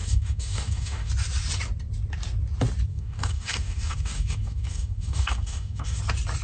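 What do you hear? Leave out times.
Paper rustling and crinkling as hands handle a strip of patterned craft paper.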